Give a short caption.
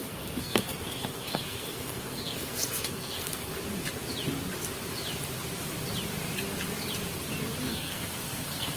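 Birds chirping now and then, over sharp clicks and smacks of people eating rice with their hands from steel plates. The clicks are the loudest sounds.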